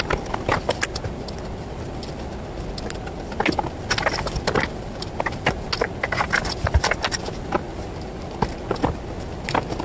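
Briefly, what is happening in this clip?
Wooden jigsaw puzzle pieces clicking and tapping as they are picked up, shuffled and set down on a cork board: many light, irregular clicks.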